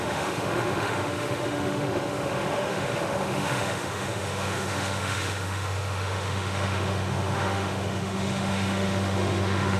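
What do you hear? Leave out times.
Helicopter running overhead with a suspended aerial saw.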